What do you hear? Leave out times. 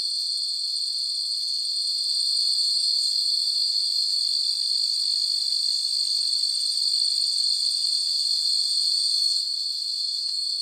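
Insect chorus: a steady high-pitched trill that holds throughout.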